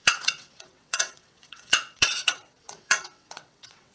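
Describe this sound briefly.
Metal spoon clinking and scraping against a small stainless steel saucepan while turning tempura pieces in tentsuyu sauce.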